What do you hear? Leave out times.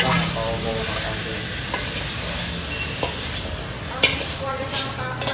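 Fried noodles sizzling in a hot wok while a metal spatula scrapes and stirs them out, the sizzle slowly dying down. Several sharp clanks of the spatula against the wok.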